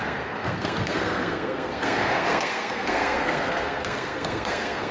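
Squash rally: a series of sharp knocks, roughly one every half second to second, as rackets strike the ball and it hits the court walls, over a murmur of spectators.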